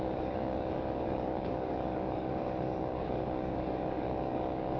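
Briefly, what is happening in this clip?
SSR 125cc pit bike's single-cylinder four-stroke engine running steadily under way, holding an even note.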